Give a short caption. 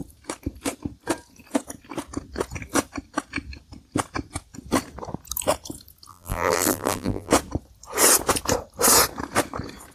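A person chewing crunchy food up close, a fast run of moist crunches and clicks.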